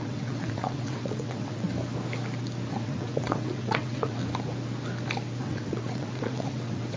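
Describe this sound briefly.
A dog gnawing on a Busy Bone chew: faint, irregular crunching and clicking bites throughout, over a steady low hum.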